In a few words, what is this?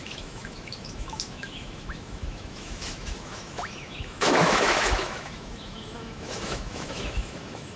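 splash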